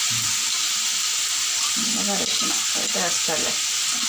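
Fish curry base of ground spice paste and tamarind water sizzling in the pan on the stove: a steady hiss with a couple of sharp ticks around the middle.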